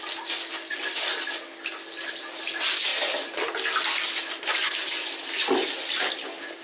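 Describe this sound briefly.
Dark clothes being rubbed, pressed and lifted by hand in a plastic tub of soapy water, with irregular splashing and the rub of wet fabric.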